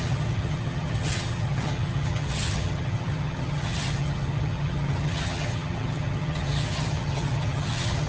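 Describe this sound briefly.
Construction-site machinery heard from across the street: a steady, low engine drone throughout.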